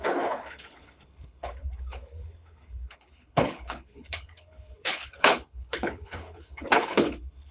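Several knocks and bumps as a laptop and other things are handled and set down on a small wooden table and a chair is moved, over a low steady hum.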